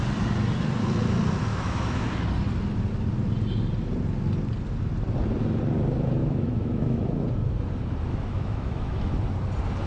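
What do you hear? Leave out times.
Street traffic noise: motor vehicles running and passing, a steady low rumble.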